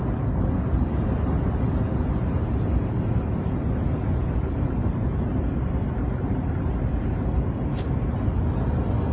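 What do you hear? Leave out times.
Steady road and engine noise heard inside a moving car: an even rumble of tyres and wind with a faint steady hum running under it.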